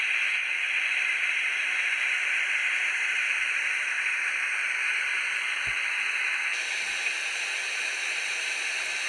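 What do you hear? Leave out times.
Steady static-like hiss that steps up or down in level a few times, with a faint knock here and there.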